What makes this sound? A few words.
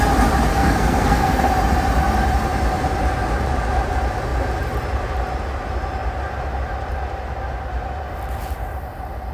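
freight train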